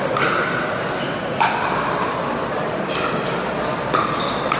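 Pickleball paddles hitting the plastic ball during a rally: about five sharp pops at uneven spacing, the loudest about one and a half seconds in.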